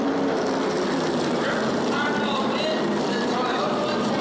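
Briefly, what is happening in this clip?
Stock-car engines running at racing speed around an oval, several at once, their pitch sliding slowly up and down as the cars come past and go away.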